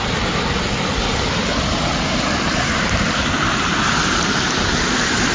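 Steady rushing and splashing of floodwater spouting up through a road drain cover, with rain hissing on the wet road around it. The drain is jam-packed with water and overflowing in a flash flood.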